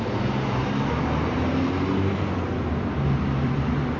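Road traffic: cars driving through a street intersection, a steady mix of engine hum and tyre noise.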